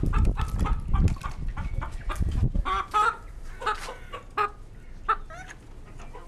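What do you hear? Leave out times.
Aseel chickens clucking in short, separate calls.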